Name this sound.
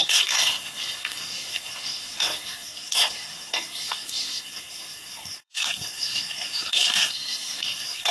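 spoon on wok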